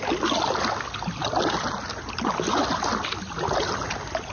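Kayak paddle strokes: the blades dipping into the river with irregular splashing and dripping water.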